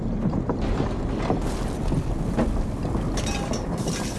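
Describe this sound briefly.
Designed film rumble of a debris storm.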